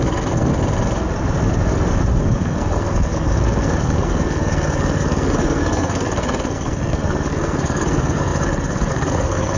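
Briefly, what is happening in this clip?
Homemade go-kart's small single-cylinder four-stroke engine running steadily under load as the kart drives along, with wind and tyre noise; the engine seems to be bogging a little.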